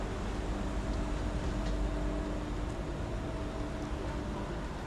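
City street ambience: a steady low rumble of traffic and engines, with a few faint ticks.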